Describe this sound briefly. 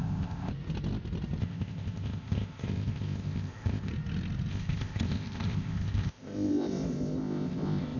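Off-road race buggy's engine under hard driving.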